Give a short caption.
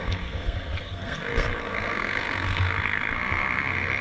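Dirt bike engine revving up and down as the rider accelerates and eases off over the track.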